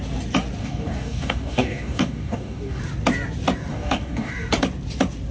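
Large fish-cutting knife chopping fish steaks into chunks on a wooden block: sharp knocks of the blade striking the wood at an uneven pace, about one or two a second, over a steady background hum.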